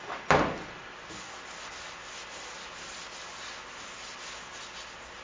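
Shop towel rubbing over bare, sanded truck sheet metal as it is wiped down with solvent to clean it for primer. The rubbing ends with a single sharp knock about half a second in, followed by low steady shop noise.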